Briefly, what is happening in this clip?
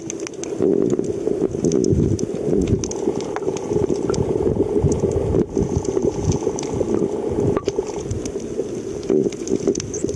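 Muffled underwater sound picked up by a submerged camera: steady water noise with many small clicks and pops.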